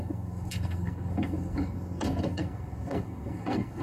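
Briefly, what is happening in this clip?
Car window regulator and its cables knocking and clicking against the metal inner door panel as it is worked by hand into the door cavity.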